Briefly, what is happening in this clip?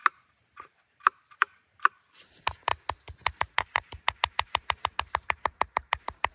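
Steel cleaver striking a wooden chopping board while garlic is cut. Scattered single knocks come first.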